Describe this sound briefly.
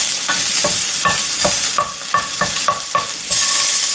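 Chopped napa cabbage, mushrooms and shrimp sizzling as they are stir-fried in a stainless steel frying pan, with a utensil clicking and scraping against the pan.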